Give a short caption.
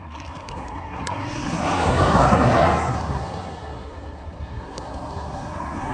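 Road traffic noise: cars passing one after another on a two-lane highway, each a whoosh of tyres and engine that swells and fades. About six go by.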